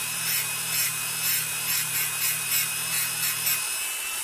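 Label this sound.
rotary tool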